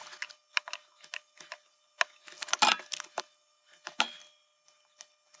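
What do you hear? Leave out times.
Small plastic-and-metal clicks and rattles of RGB LEDs and their wire leads being pressed into the holes of a circuit board and the board being handled on the desk. They come in irregular clusters.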